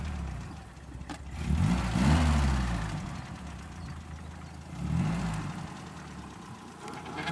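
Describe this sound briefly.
Off-road 4x4's engine revving in repeated short bursts, each rising and falling in pitch, as the vehicle climbs a steep slope under load.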